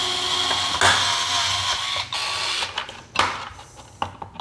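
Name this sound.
electric screwdriver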